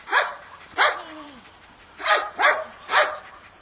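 A dog barking five times in short, sharp barks: two about a second apart, then three in quick succession about two seconds in.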